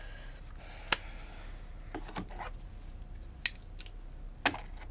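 Small objects handled in bed: soft rustling of paper or cloth with three sharp clicks, the first about a second in and two more close together near the end, over a low steady room hum.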